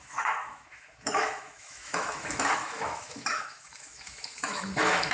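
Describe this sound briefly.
A spatula scraping and knocking against a nonstick frying pan in irregular strokes as julienned carrots and onions are stir-fried, with a frying sizzle underneath.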